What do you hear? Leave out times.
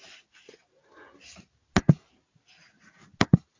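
Computer mouse clicking: a handful of sharp clicks with quiet between them, several coming in quick pairs like double-clicks.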